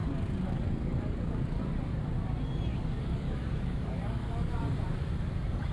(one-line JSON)
{"title": "Datong St., Shalu Dist., Taichung City - Very noisy market", "date": "2017-01-19 09:58:00", "description": "Traditional markets, Very noisy market, Street vendors selling voice, A lot of motorcycle sounds", "latitude": "24.24", "longitude": "120.56", "altitude": "15", "timezone": "GMT+1"}